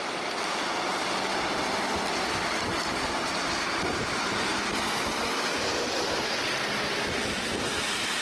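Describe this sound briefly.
Emergency vehicle siren.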